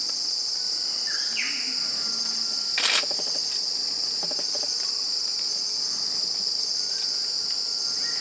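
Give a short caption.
Steady high-pitched drone of forest insects, broken by a handful of short sharp snaps.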